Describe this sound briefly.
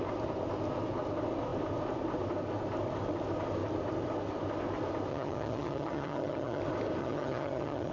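A steady mechanical drone with a low hum, like a motor running continuously.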